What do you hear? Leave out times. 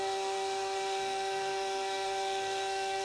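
Electric carpet shearing machine with its dust-extraction vacuum hose attached, running steadily as it trims the pile of a tufted rug: a constant high whine with many overtones.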